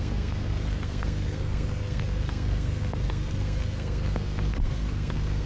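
Background noise of an old optical film soundtrack: steady hiss and low hum with scattered faint crackles, and one louder click about four and a half seconds in.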